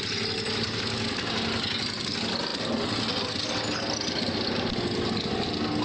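Case road roller's diesel engine running steadily, with a constant low hum.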